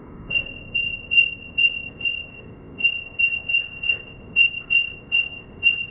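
Zebra DS9908R barcode scanner sounding its short, high decode beep again and again, about two or three times a second with one brief pause. Each beep marks a barcode read successfully as the labels are scanned in quick succession.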